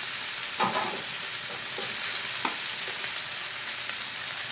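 Chicken satay skewers sizzling on a hot, oiled grill: a steady frying hiss with a few faint pops.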